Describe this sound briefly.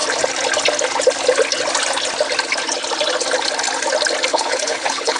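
Water from a small submersible pump pouring and swirling in a Blue Bowl concentrator.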